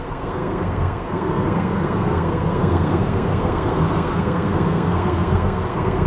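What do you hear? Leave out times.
Steady road and engine noise of a car driving at highway speed, heard from inside the cabin.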